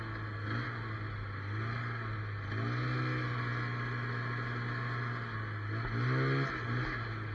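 Snowmobile engine running at low speed, its pitch rising and falling a couple of times as the throttle is eased on and off.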